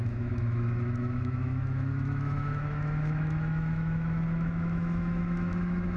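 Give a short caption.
Kawasaki Ninja motorcycle engine running under way.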